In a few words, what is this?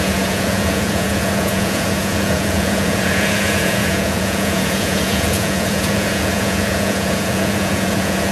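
frying steak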